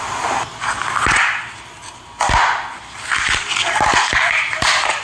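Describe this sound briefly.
Handling noise: a run of short rustles, swishes and sharp clicks.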